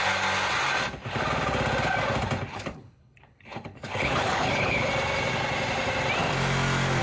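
Hercules brushless reciprocating saw cutting through the Jeep's exhaust pipe to remove the muffler. It makes two short runs, pauses about a second, then makes a longer run of several seconds that stops just before the end.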